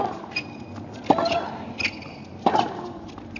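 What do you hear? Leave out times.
Tennis rally on a hard court.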